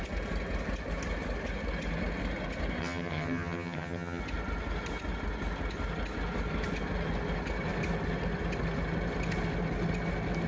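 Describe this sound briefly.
Antique John Deere Wide Tread tractor's two-cylinder engine running steadily under belt load, with a regular beat of exhaust pulses, driving a flat-belt corn sheller.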